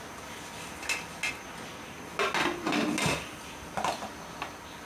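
Pressure cooker lid being fitted and closed onto the pot: a couple of light metal clicks, then a cluster of loud metal clanks and knocks with a brief ring about two and a half to three and a half seconds in, followed by a few lighter taps.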